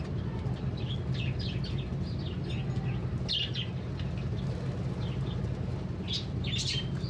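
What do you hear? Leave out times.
A flock of budgerigars chirping, short high calls coming in scattered clusters, over a steady low hum.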